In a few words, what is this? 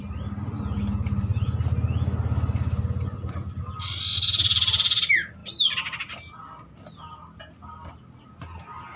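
iora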